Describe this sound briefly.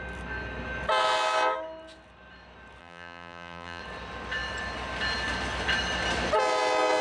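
Diesel passenger locomotive's multi-note air horn sounding.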